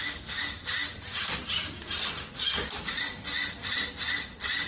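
LEGO Mindstorms EV3 MindCuber robot's motors and plastic gears whirring and rubbing as it turns a Rubik's cube, in an even pulsing rhythm of about two to three surges a second.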